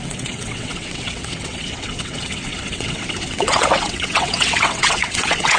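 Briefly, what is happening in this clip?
Steady trickle of water pouring into a goldfish pond.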